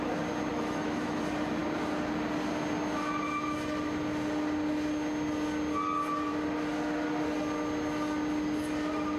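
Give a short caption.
CNC router spindle turning at 18,000 RPM with a steady tonal whine, its Onsrud 52-624 bit ramping into and milling pockets in high-density urethane (Precision Board PBLT-15) board. The dust extraction's rushing noise runs underneath.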